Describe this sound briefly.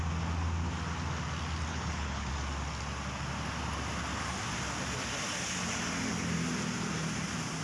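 Steady road traffic noise.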